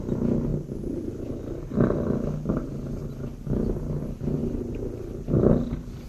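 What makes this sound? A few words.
cat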